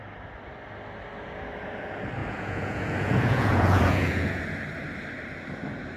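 A road vehicle passing by: tyre and engine noise swelling to a peak about four seconds in, then fading away.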